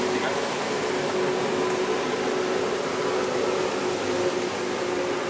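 Steady, even hissing rush from gas burners running under a frying pan and a pasta pot, with faint steady tones in it.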